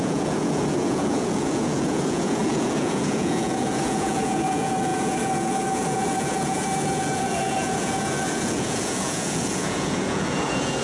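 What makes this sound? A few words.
subway train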